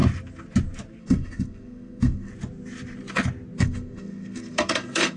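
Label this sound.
fork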